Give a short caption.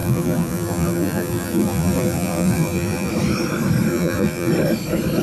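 Homemade gas forge running with a steady roar of its burner while a block heats inside.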